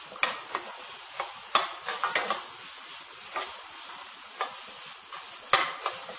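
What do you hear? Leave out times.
Chopped tomatoes, green peas and herbs sizzling steadily in a non-stick kadai while being sautéed soft.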